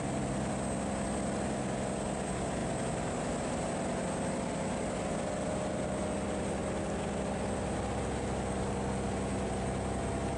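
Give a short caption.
Diesel engine of a sand-laden steel barge running steadily at an even note.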